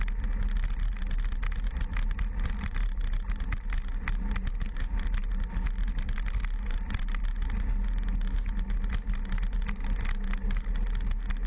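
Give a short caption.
An off-road vehicle's engine running steadily on a dirt trail, with heavy wind rumble on the microphone and scattered rattles and clicks.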